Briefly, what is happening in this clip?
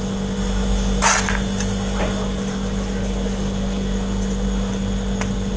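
Slate pencil pieces being handled in small clay diyas: about five short, scratchy clinks and scrapes.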